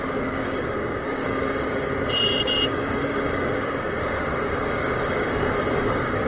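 KTM Duke 390's 373cc single-cylinder four-stroke engine pulling steadily in sixth gear as the bike accelerates from about 90 to 110 km/h, with heavy wind rush over the microphone. A short high beep sounds about two and a half seconds in.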